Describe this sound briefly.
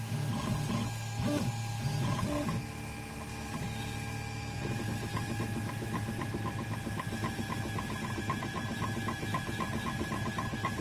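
Geeetech i3 FDM 3D printer printing: its stepper motors whine and buzz as the print head makes short, quick moves, over a steady fan hum.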